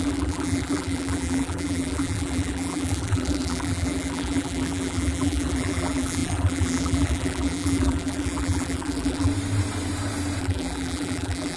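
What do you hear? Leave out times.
Long cotton wick making machine running: a steady motor hum with a few faint ticks.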